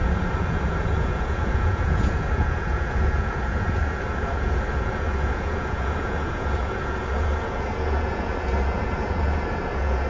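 Double-decker bus heard from inside on its upper deck: a steady low rumble of engine and running noise as it slows and stands in traffic with the engine running.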